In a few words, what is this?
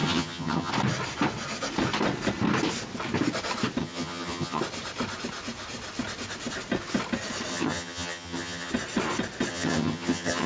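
pencil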